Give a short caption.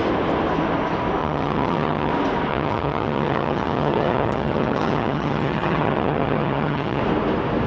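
Four-engine Airbus A380 jet engines (Rolls-Royce Trent 900) running at takeoff thrust during the takeoff roll: a loud, steady roar with a faint whine slowly falling in pitch.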